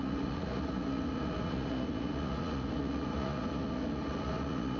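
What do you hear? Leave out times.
Cabin noise inside a Bombardier CRJ-200 climbing after take-off: the steady drone of its rear-mounted GE CF34 turbofans at climb power over rushing air.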